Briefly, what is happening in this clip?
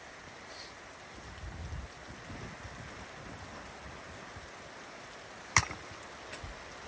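Sharp knocks of a hatchet splitting firewood.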